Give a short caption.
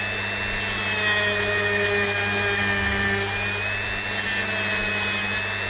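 High-speed rotary tool with a small cut-off wheel running and cutting into a plastic connector housing: a steady high whine that dips and recovers as the wheel is loaded.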